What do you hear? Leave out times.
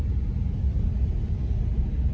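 Car cabin noise while driving: a steady low rumble of engine and tyres on the road.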